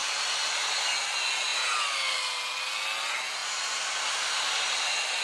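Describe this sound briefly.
Electric drill driving a spiral auger stirrer through a bucket of crystallising honey, stirring it so it sets fine-grained. The motor runs continuously.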